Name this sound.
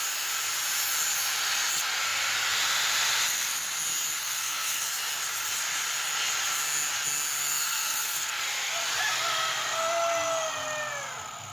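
angle grinder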